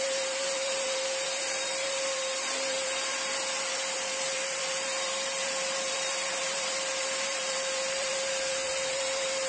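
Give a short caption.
Nankai portable electric paint sprayer running steadily as wall paint is sprayed: a constant motor whine over a hiss of air and paint mist.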